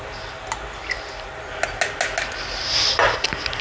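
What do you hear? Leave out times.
A stirring rod clinking against the inside of a small glass beaker as a solution is stirred.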